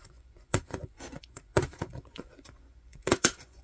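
Fingers handling the stiff cardboard pages of a board book and sliding out a cardboard pull-tab: a string of short clicks and scrapes, with a louder pair about three seconds in.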